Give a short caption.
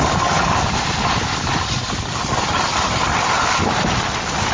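Skis sliding and scraping over packed groomed snow, a continuous hiss that rises and falls, with wind rushing over the microphone.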